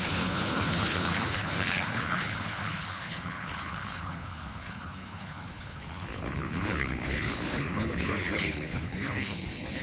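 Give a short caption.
Several dirt bike engines running hard as a pack of riders goes by on a dirt track.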